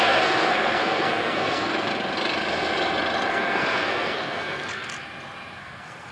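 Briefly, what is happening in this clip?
Rheinmetall Lynx KF41 tracked infantry fighting vehicle driving off-road: its engine runs under load with a whine that slowly rises in pitch over a heavy rushing noise.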